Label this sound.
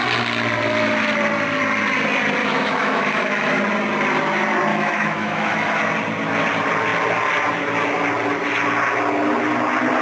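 propeller airplane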